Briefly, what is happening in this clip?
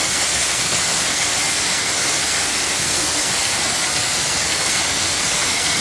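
A waterfall with several cascades pours onto rocks close by, making a steady, even rushing of falling water.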